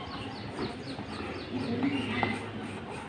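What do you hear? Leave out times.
Small birds chirping in the background.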